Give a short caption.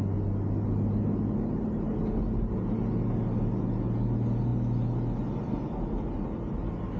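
BMW X4 M40i's turbocharged inline-six running on the move, its low engine hum swelling and easing several times as the throttle changes, over steady tyre and road rumble.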